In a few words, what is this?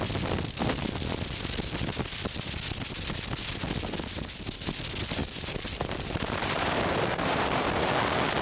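wind noise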